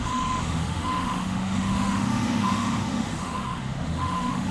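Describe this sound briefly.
Caterpillar 631E wheel tractor-scrapers' diesel engines working under load, the engine note rising and falling.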